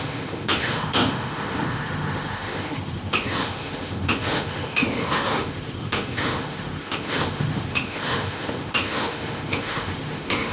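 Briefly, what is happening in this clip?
A steel plate lid clatters as it is lifted off an iron kadai.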